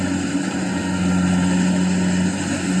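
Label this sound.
combine harvester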